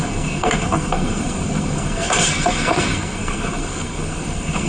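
A handful of faint, sharp clicks of small metal hand tools against a lighter's gas refill valve as its edge is bent inward, the loudest a little past two seconds in, over near silence.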